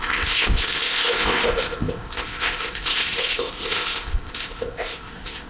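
Plastic wrappers of Kraft Singles cheese slices crinkling as the slices are peeled out. Irregular rustles and crackles, thinning out toward the end.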